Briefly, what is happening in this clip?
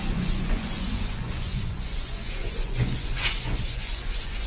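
Chalk being wiped off a blackboard with a duster: quick repeated rubbing strokes across the board.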